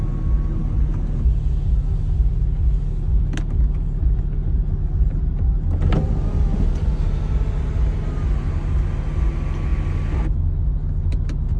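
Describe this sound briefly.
Electric sunroof of a Seat Leon Cupra running on its motor.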